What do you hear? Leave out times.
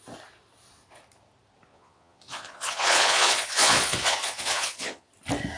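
Plastic crinkling and rustling as a diamond painting canvas with its plastic covering and bag of drill packets is handled: a few faint clicks.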